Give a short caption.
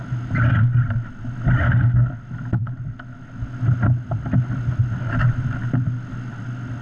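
Steady rush of whitewater rapids, with scattered knocks of a plastic whitewater kayak and its paddle.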